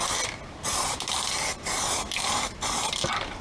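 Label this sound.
spray can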